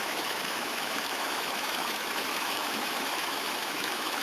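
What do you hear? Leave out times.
Water splashing into a shallow stone basin and running over the stone spillways of a park fountain's cascades.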